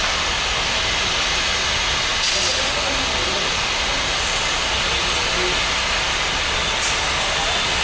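Steady, loud whooshing hiss of jet-aircraft turbine noise on an airport apron. A short, louder burst of hiss comes about two seconds in and a brief one near the end.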